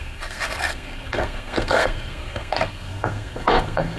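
A trowel scraping and spreading thinset mortar onto the back of a tile as it is buttered, a series of short scrapes and light taps, the loudest near the end.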